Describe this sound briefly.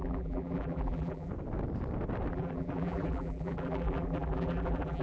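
Wind buffeting the microphone of a camera riding in a moving vehicle, a loud, steady rushing rumble with constant fluttering, over the low noise of the vehicle on the road.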